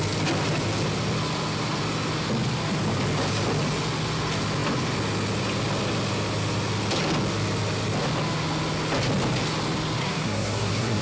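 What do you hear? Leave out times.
Tracked hydraulic excavator's diesel engine running steadily, its pitch stepping up and down as the boom lifts and swings the bucket, with a few faint knocks.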